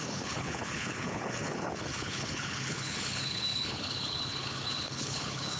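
Road vehicle in motion heard from inside: steady engine and road noise with a low hum, joined about halfway through by a thin, steady high whine.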